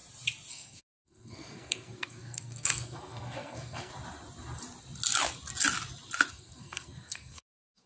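Crunching bites and chewing of air-fried dried Alaska pollock, its bones roasted crisp, in irregular crackles with two short silent gaps, one about half a second in and one near the end.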